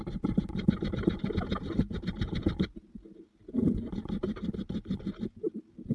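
A hand tool worked in rapid back-and-forth strokes across a wooden board. The strokes run for about three seconds, stop, then come in two shorter runs.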